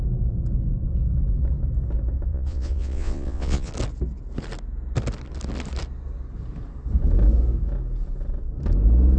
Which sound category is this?
Soundscapes > Other